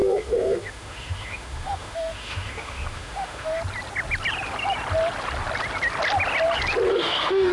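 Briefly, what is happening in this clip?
Birdsong.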